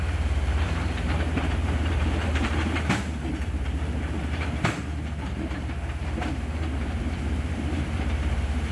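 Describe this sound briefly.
Diesel engines of two tracked excavators, a Komatsu PC130 and a Hitachi, running steadily with a deep drone as they work boulders in a rushing river.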